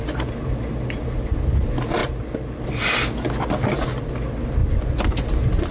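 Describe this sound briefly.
A cardboard phone box handled and turned over in the hands: scattered light taps and rubs.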